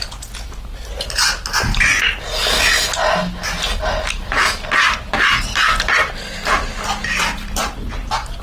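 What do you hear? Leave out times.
Close-up eating sounds: noodles slurped and chewed, with many short clicks of forks scraping and tapping on plastic plates.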